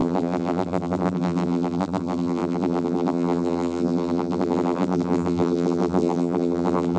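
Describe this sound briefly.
Steady rumble of a 7¼-inch gauge miniature railway train running along the track, heard from on board.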